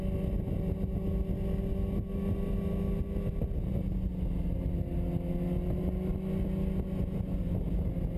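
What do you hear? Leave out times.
Sport motorcycle engine running at steady revs under wind noise.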